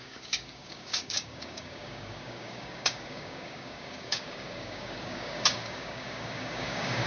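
An engine running steadily with a low hum, broken by a few sharp clicks. It grows louder over the last two seconds, then cuts off abruptly.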